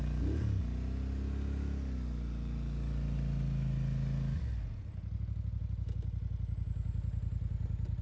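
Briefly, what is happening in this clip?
850 cc ATV engine working through deep snow, its revs rising and falling several times.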